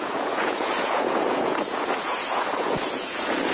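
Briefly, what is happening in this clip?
Rough sea.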